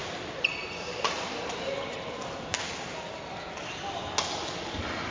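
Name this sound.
badminton racket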